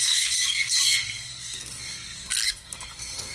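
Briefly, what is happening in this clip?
Sun conures screeching: bursts of short, shrill calls fired off in rapid series again and again.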